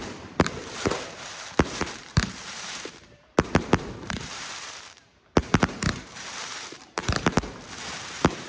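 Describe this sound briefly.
Fireworks cake firing a long, rapid barrage of shots and aerial bursts.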